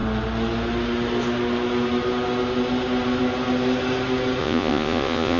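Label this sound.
car burnout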